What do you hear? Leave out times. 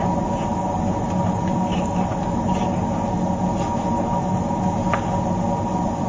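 Sliced onions frying in oil in a nonstick pan, sizzling with scattered small pops over a steady low hum.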